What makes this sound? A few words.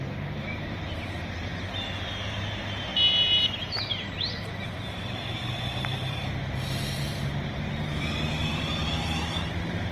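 engine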